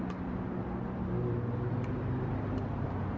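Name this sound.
pickleball paddle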